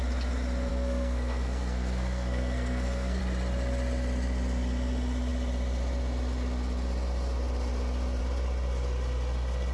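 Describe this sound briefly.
A heavy engine running steadily at idle, with a deep hum whose upper tones swell and fade in a slow, uneven beat.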